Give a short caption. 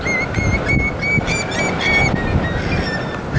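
Eurasian curlews calling.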